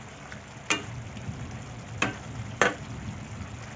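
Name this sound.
stirring pan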